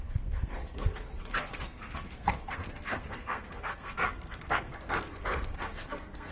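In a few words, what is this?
dog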